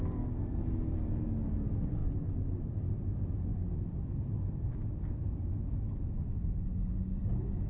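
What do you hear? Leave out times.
Porsche 911 (997) flat-six engine heard from inside the cabin, pulling away and accelerating hard through the gears: the engine note climbs in pitch several times and drops back at each shift.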